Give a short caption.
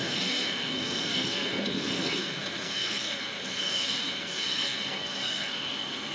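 Horizontal flow-wrap packaging machine running.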